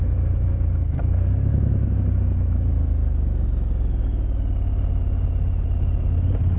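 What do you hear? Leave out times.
KTM 1290 Super Adventure S's V-twin engine running steadily on the move under heavy wind and road noise, heard on board.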